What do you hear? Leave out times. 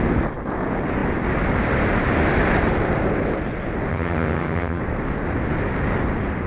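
Wind rushing over the microphone of a small keychain camera riding on a ParkZone Radian Pro RC glider in flight: a loud, steady rushing noise that swells and eases a little.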